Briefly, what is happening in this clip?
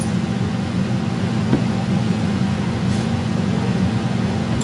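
Steady low mechanical hum, like a running fan, with about eight light, sharp clinks of glass bangles and hand against the glass bowl as rice-flour dough is kneaded.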